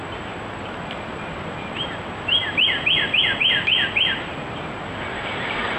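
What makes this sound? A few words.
bird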